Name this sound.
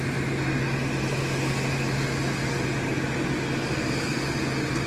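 blower motor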